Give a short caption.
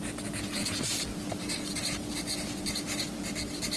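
Pencil writing on a paper workbook page: faint, irregular scratching strokes over a steady low hum.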